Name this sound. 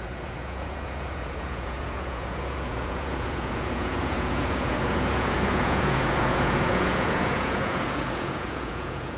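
freight train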